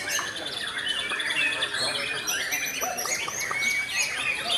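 Many white-rumped shamas singing at once: a dense, continuous tangle of overlapping whistled phrases and rapid notes.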